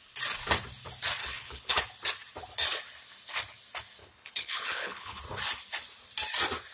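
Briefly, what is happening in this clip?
Metal ladle clinking and scraping against an aluminium wok, in repeated irregular knocks, while it turns tapioca pieces deep-frying in coconut oil. The frying oil bubbles faintly underneath.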